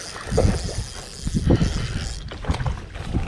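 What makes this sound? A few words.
footsteps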